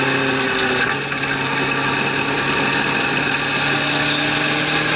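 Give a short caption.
Legends race car's Yamaha four-cylinder motorcycle engine running hard, heard from inside the cockpit, its revs rising and falling through the corners.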